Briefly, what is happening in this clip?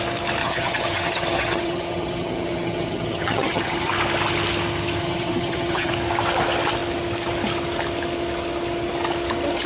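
Shallow pool water splashing and sloshing as two dogs wade and paw about on a submerged ledge, with irregular small splashes. A steady hum runs underneath.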